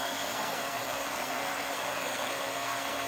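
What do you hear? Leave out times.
Truck crane's engine running steadily, an even hum and hiss with no change in speed.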